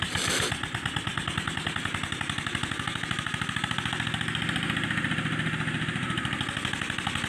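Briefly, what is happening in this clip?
Diesel tractor engine working hard, hauling a loaded sugarcane trolley through a waterlogged, muddy field.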